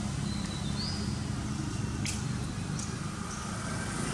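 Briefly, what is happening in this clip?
Steady low hum of a motor vehicle engine running off-screen.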